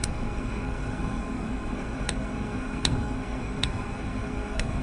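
Light, sharp clicks and ticks from fingers handling a small plastic power-supply fan and picking at the sticker on its hub, about five scattered over the stretch, over a faint steady hum.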